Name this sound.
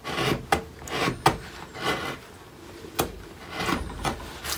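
carving gouge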